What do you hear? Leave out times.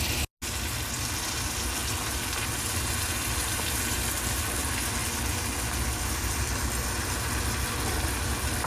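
Flour-dusted chicken breasts frying in melted butter in a skillet: a steady sizzle with faint small crackles.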